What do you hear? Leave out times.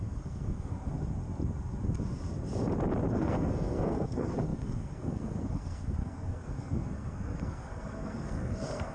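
Wind buffeting the microphone.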